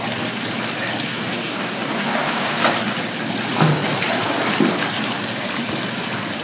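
Swimming pool water sloshing and trickling, a steady hiss of moving water with a few light splashes.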